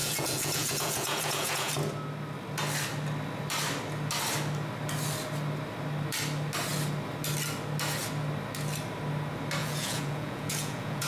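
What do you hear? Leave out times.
Two metal spatulas chopping and scraping ice cream mix and cake pieces on a frozen metal cold plate.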